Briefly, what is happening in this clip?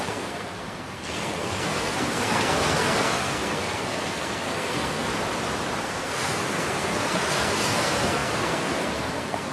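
Ocean surf breaking and washing up a beach.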